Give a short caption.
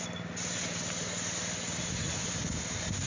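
Compressed-air gravity-feed spray gun spraying paint: a steady hiss that breaks off briefly a few times, over a low steady hum.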